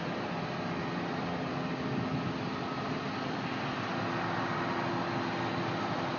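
Steady hum of road traffic, with a faint low steady drone underneath.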